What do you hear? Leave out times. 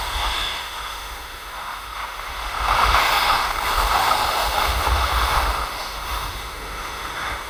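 Skis scraping and carving on hard-packed snow.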